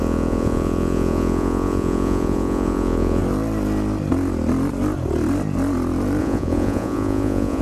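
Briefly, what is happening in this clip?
Dirt bike's single-cylinder four-stroke engine running at steady low revs.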